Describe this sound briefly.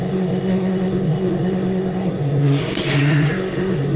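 Steady faint electrical hum with a ladder of even overtones, typical of mains hum in a sound system.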